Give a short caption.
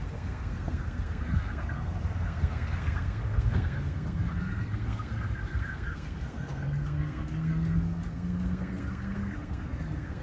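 Canada geese and their goslings calling: a near-constant stream of short, rapid calls over a low steady rumble.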